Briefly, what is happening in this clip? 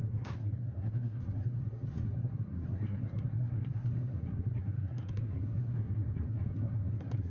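Steady low rumble of a moving passenger train, heard inside a sleeper compartment, with now and then a sharp click or rattle.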